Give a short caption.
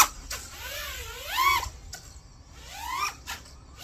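Brushless motors of a 5-inch FPV quadcopter (Emax Eco 2 2207 1900kv) whining, the pitch wavering up and down with throttle.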